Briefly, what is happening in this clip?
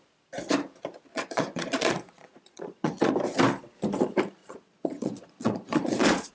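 Cardboard game boxes and components being handled and packed into a larger cardboard game box.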